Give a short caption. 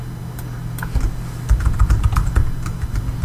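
Typing on a computer keyboard.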